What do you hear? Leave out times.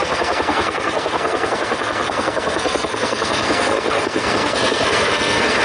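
Bell 212 helicopter flying with an underslung load: the steady, rapid chop of its two-bladed main rotor over a turbine whine.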